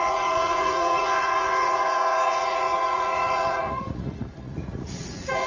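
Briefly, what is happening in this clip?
Diesel locomotive air horn on an IAIS GP38-2 sounding the grade-crossing signal.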